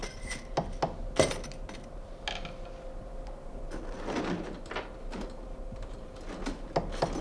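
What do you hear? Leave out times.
Steel scissor halves strung on metal rods clinking and rattling as they are handled, in irregular clicks and knocks.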